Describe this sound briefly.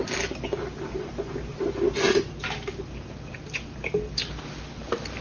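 Mouth sounds of wine tasting.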